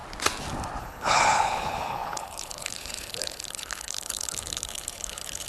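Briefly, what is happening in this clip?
A man urinating against a tree: a thin stream trickling and splashing onto dry leaf litter.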